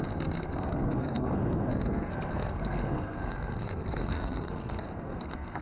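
Wind buffeting the microphone of a bicycle-mounted camera while riding, over a steady low rumble of street traffic.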